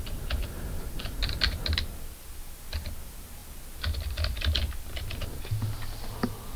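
Typing on a computer keyboard: faint, short bursts of quick keystrokes with pauses between them.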